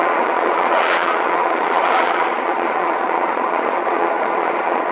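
Steady road and tyre noise of a moving car, heard from inside the cabin. Oncoming cars swish past twice, about one and two seconds in.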